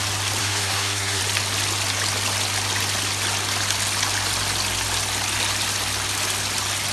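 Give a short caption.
Large multi-tier rock-style waterfall fountain running: water trickling and splashing steadily down several cascading tiers into its basins, with a steady low hum underneath.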